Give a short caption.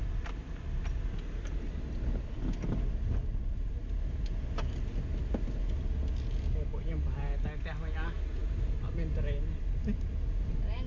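A car's tyres and engine heard from inside the cabin while driving on a dirt road: a steady low rumble, with scattered small knocks and rattles.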